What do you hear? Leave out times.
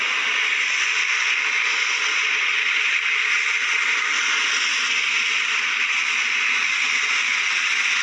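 Steam locomotive approaching with a steady hiss of escaping steam, no distinct exhaust beats.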